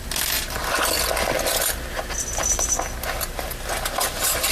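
Rummaging for a yarn needle among small hard items: a string of quick, irregular clicks, clinks and rattles.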